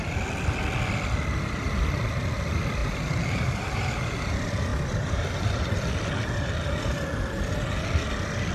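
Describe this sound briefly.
Radio-controlled model car driving, its motor whine rising and falling in pitch with the throttle over a steady low rumble.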